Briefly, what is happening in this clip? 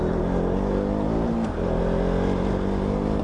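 Motorcycle engine running while riding slowly through traffic, its pitch rising and falling gently with the throttle.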